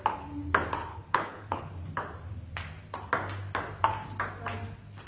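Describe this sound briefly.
Table tennis rally.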